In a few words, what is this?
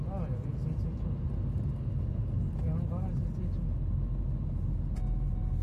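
vehicle interior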